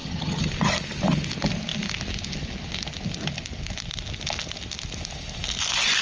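Garlic cloves frying gently in hot oil in an aluminium camping pot, with scattered crackles and a few clicks of a metal spork against the pot. About six seconds in, raw chicken goes into the pot and a loud sizzle breaks out.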